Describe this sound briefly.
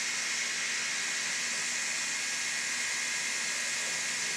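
Automated production-line machinery: a few light clicks.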